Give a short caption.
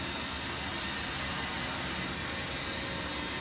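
Steady whir of two electric pedestal fans and a robot vacuum running, with a faint high whine in it.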